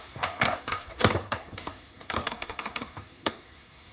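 Paper bag of granulated sugar crinkling and crackling in quick, irregular clicks as it is lifted and tipped to pour sugar into a measuring cup; the crackles thin out after a couple of seconds.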